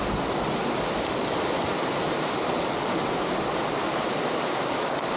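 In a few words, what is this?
waterfall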